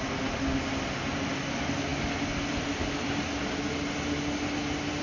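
Manx Electric Railway tram set with trailer 62 running along the narrow-gauge track: a steady running noise with a steady low hum that rises slightly in pitch toward the end.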